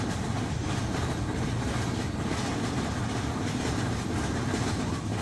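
Theme-park ride vehicle moving along its track: a steady low rumble with a continuous clattering rattle.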